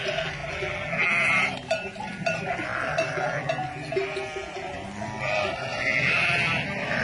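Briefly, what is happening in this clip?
Large flock of sheep bleating, with many overlapping calls coming again and again.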